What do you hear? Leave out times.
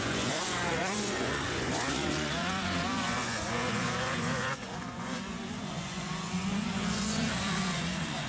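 Several motocross bikes racing past on a dirt track, their engines revving up and down as the riders work the throttle and shift through the corners, the pitch of several engines overlapping.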